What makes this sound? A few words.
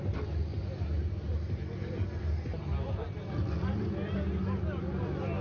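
car engine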